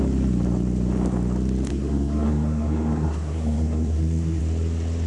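Honda turbocharged jet ski engine running under way at a steady pitch after a slight shift early on, with a hiss of rain and spray on the water beneath it.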